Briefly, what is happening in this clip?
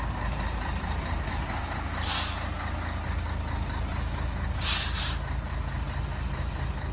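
Scania 113 Topline truck's 11-litre straight-six diesel engine pulling up and slowing, its pitch shifting as it comes in.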